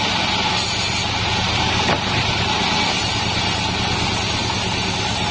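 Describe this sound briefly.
Engine-driven bandsaw mill running while its band blade cuts lengthwise through a salam wood beam: a steady engine hum under the constant hiss of the cut.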